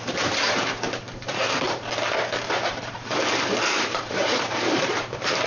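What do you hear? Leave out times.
Latex twisting balloon squeaking and rubbing as it is twisted and handled, in irregular short squeaks and crackles.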